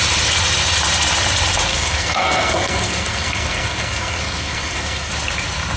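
Minced beef sizzling in hot oil in a cooking pot just after it is tipped in, the sizzle easing off gradually. A single sharp clink about two seconds in.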